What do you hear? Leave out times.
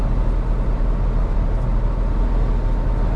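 Car driving, a steady low drone of engine and road noise.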